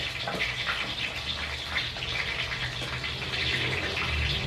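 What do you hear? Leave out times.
Hot oil sizzling and crackling steadily around a whole fish shallow-frying in a wok.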